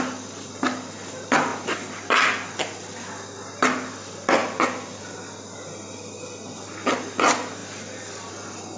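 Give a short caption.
Dishes and utensils clinking.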